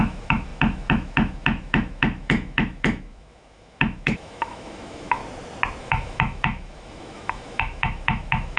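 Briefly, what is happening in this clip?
Mallet tapping a metal bevelling stamp on leather laid over a marble slab, chamfering the edges of a tooled picture.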